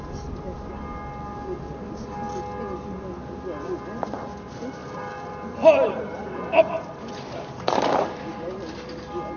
Amalienborg Royal marches, København Denmark - Changing of the Amalienborg Royal guards
A marching band accompanies the changing of the Royal guard at Amalienborg palace in Copenhagen. Tascam DR-100 with built in uni mics.
Copenhagen, Denmark